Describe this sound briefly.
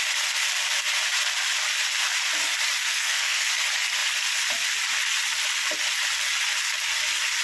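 Ginger-garlic paste frying in hot oil with whole spices: a steady sizzle, stirred with a wooden spatula that knocks faintly against the pan now and then. The paste goes in cold from the fridge, so the oil spatters hard.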